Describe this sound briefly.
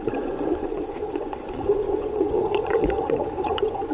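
Underwater sound picked up by a submerged camera: a steady muffled water rush with scattered sharp clicks.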